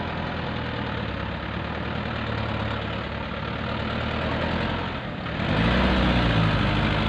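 Diesel dump truck engines running under load as a mired Toyota Dyna dump truck is towed out of soft mud. About five seconds in, the engines rev up and get louder as the pull takes hold.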